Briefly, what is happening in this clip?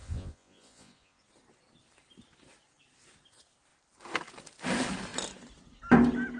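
Garden soil being tipped and worked.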